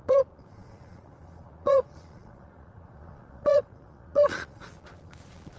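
A dog barking four times: short single barks about one and a half to two seconds apart, the last two closer together.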